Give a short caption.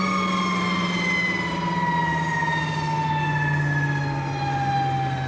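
Rolls-Royce Dart turboprop of a Hawker Siddeley HS748 winding down: a loud high whine sliding steadily lower in pitch, with a lower hum falling along with it, as the engine runs down after arrival.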